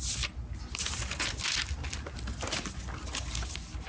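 Paper rustling and crinkling as sheets are handled, in several short bursts, the loudest about one and a half seconds in, over a steady low room hum.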